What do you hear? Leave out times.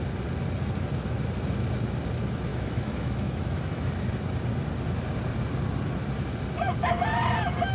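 Steady low drone of a cargo ship's engine underway.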